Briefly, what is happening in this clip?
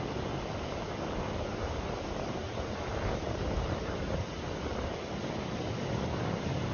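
Diesel-hauled passenger train crossing a steel truss railway bridge.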